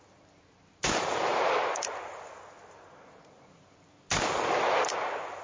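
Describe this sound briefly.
Smith & Wesson Model 610 10mm revolver with a six-inch barrel firing light CCI Blazer aluminum-cased 10mm loads.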